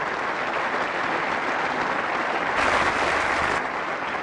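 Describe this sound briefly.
Large audience applauding steadily.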